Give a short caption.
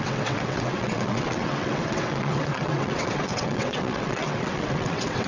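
Hands working the wiring and plastic parts of an opened projector: scattered sharp clicks and light rustling of wires and cable connectors against the plastic housing, over a steady low hum.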